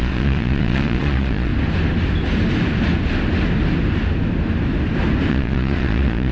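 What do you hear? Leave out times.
New York City subway train running over the Manhattan Bridge, heard from inside the car: a steady, loud rumble of wheels on the rails, with occasional faint clicks.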